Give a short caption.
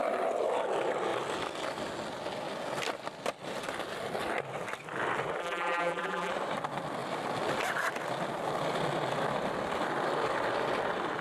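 Skateboard wheels rolling over rough asphalt, a steady rolling noise, broken several times by sharp clacks of the board being popped and landing.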